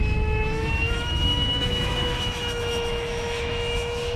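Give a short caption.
Electric ducted fan of a Jet Arrows Vampire model jet (Wemotec Midifan driven by a Mega 22/35 motor) whining in flight.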